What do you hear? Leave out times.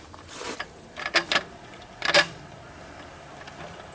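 Metal slats of a roll-up camp tabletop clacking and rattling against its folding metal rod frame as the top is fitted and pressed into place.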